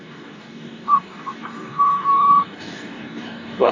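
A single high whistling tone, a few short broken notes that settle into one steady note held for about a second and a half, over the low steady running hum of a train carriage.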